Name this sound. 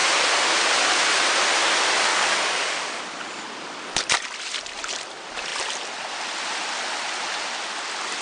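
river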